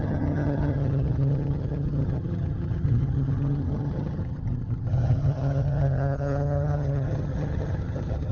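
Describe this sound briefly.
Car engines pulling away one after another, revving up through the gears with rising and falling pitch, over a constant low rumble.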